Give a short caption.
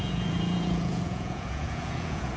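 Road traffic from a slow convoy of heavy trucks: diesel truck engines running with motorcycles and cars passing close by, several short horn toots, and one sharp knock late on.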